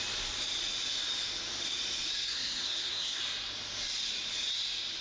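A steady, loud hissing rush over a low, constant hum, with no breaks or strikes.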